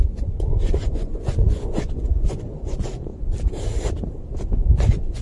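Footsteps and rustling of someone walking along a dirt path while holding the recording phone: a string of irregular scuffs and clicks over a low rumble of handling noise, with a short hiss about four seconds in.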